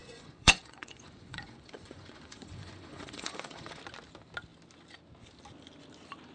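A hatchet chops once, sharp and loud, splitting a stick of kindling on a wooden chopping block about a second in. Lighter knocks and clatter of dry split sticks being picked up and handled follow.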